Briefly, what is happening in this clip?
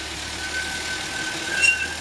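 Miniature ride-on train locomotive's engine running steadily as the train approaches.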